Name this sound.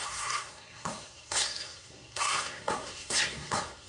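spoon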